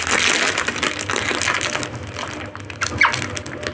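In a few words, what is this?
plastic bag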